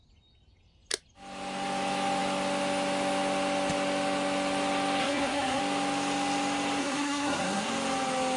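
Small electric motor of a miniature DIY flour mill switched on with a click about half a second in, then running steadily with a constant whine. There is a light tick about three and a half seconds in, and the pitch dips slightly near the end.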